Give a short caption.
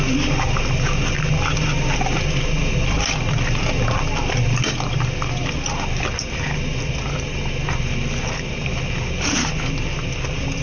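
Wet squelching and smacking of rubber-gloved hands rubbing a thick marinade into a whole raw chicken, with many small irregular clicks over a faint low hum.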